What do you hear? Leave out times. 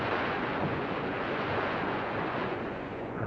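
Southern right whales breaching: heavy splashing and rushing spray as they crash back into the sea. It comes in about four long surges, some starting abruptly, over wind and choppy water.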